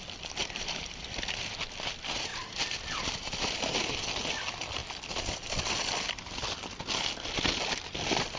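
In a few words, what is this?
aluminium foil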